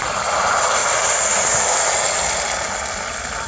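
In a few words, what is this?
sizzling batter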